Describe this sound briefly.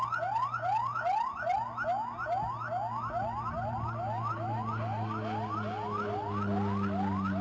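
Ambulance siren in fast yelp mode.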